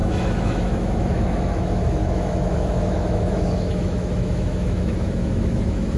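Steady low hum and rumble inside a standing Kawasaki C151 MRT train car, its equipment running while the doors are open at the platform.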